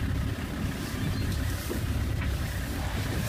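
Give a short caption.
Safari vehicle's engine idling, a low steady rumble, with a couple of faint clicks.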